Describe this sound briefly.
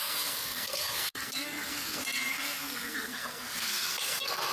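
Chicken pieces and spice paste sizzling in hot oil in a metal kadai while a metal spatula stirs and scrapes them, with repeated clicks of the spatula against the pan.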